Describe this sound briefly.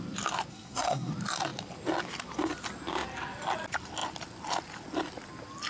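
Close-up eating sounds: raw prawn and fresh greens chewed with irregular sharp crunches and wet mouth clicks.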